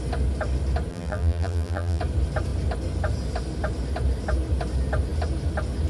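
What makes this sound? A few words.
vehicle engine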